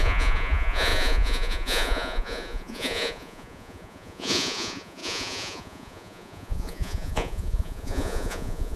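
A woman's heavy, gasping breaths, coming quickly at first and then thinning to a few sharp breaths. A low rumble comes in near the end.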